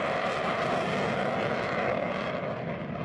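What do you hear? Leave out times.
Steady jet noise of an F-22 Raptor fighter in flight.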